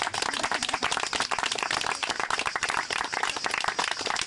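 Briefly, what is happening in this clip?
A small group of people clapping their hands together in steady, dense applause.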